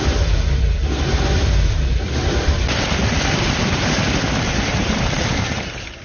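1970s Mercury's carbureted engine running on its first start after sitting about 20 years. It turns hissier about three seconds in and fades out near the end.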